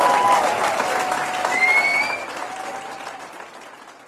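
Audience applauding and cheering after a marimba solo. The applause fades away over the last two seconds.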